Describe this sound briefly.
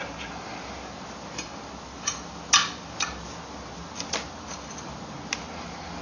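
Plastic housing and metal parts of a Baratza Esatto scale assembly being handled and fitted together by hand: scattered light clicks and taps over a faint steady hum.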